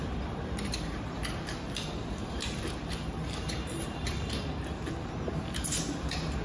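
Close-miked eating: soft, irregular mouth clicks and smacks of chewing and eating noodles, about two or three a second, over a low steady hum.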